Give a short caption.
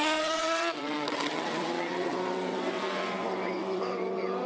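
Single-seater formula race car engines revving hard as the cars accelerate out of a corner.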